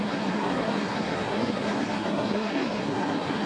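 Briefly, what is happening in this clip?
Freight train of tank cars rolling past close by, a steady loud rumble of wheels on rail.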